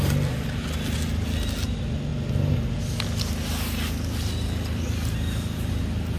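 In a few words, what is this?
engine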